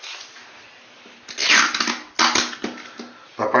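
Tissue-paper kite sail rustling and crinkling as it is slid and turned over on a table, with a loud rustle about one and a half seconds in followed by a few shorter crinkles.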